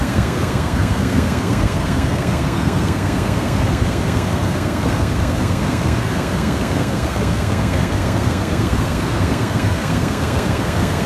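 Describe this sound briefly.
Steady loud rush of water driving a small hydro turbine, an even noise with no change in it.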